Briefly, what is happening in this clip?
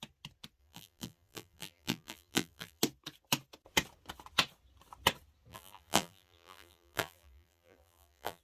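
Hands slapping and patting a round of flatbread dough between the palms to stretch it out.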